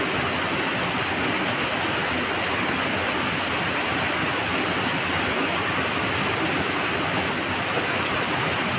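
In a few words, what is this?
rushing noise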